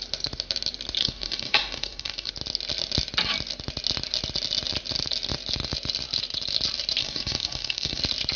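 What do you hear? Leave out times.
Tempering in hot oil in a pressure cooker: mustard seeds crackling and popping, with many quick sharp pops over a light sizzle.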